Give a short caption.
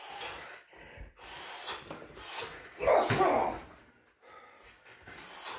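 A person breathing hard, catching his breath after heavy-bag work.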